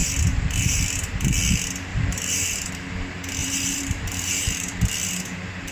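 Rear hub freehub pawls ratcheting as the newly fitted 11-speed 11-42T cassette is spun by hand: about nine short bursts of rapid clicking, a little under a second apart, with light handling knocks underneath.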